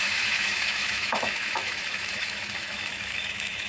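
Semolina pancake batter sizzling on a hot nonstick pan, a steady hiss that slowly fades, with two light knocks about one and a half seconds in.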